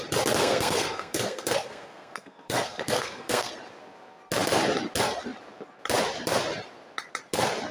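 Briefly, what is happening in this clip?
Aerial firework shells bursting in repeated volleys: clusters of sharp bangs, each trailing off in a crackling, fading tail.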